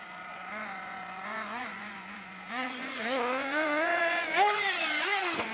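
Nitro glow engine of a Hobao Hyper 8.5 RC buggy running at a steady pitch, then revving up and down from about two and a half seconds in. It grows louder as the buggy comes close.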